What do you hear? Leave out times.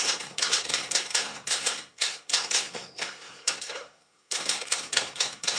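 A 1975 Adler J5 manual portable typewriter being typed on at a brisk pace.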